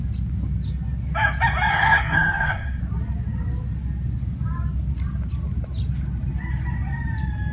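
A rooster crowing once, loud, about one and a half seconds in, ending on a falling note; a fainter drawn-out call follows near the end, over a steady low rumble.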